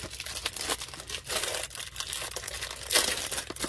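Clear plastic wrap crinkling as hands rub it against a boxed kit and pull at its loose edge to peel it off. The crinkling comes and goes and is loudest about three seconds in.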